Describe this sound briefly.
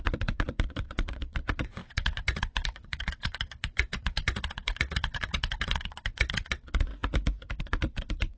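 Fast typing on an MK870 mechanical keyboard with JWK Black linear switches and DCX keycaps, alternating between its stock steel plate with plate-mounted stabilizers and a polycarbonate plate with PCB stabilizers.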